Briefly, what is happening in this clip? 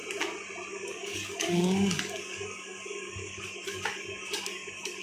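Crisp rustling and crackling of cabbage leaves being pulled apart and peeled off a large cabbage head by hand, in many short irregular crackles over a steady background noise.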